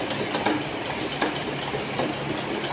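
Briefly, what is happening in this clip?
Wire whisk beating mango cake batter in a glass bowl, the wires clinking rapidly and unevenly against the glass.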